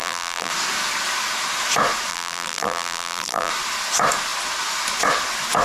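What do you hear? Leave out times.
Chef's knife cutting celery stalks lengthwise into strips on a wooden cutting board: a sharp knock each time the blade meets the board, about a dozen strokes at an uneven pace. Under it, a steady sizzle of pancetta and ground meat browning in a pan.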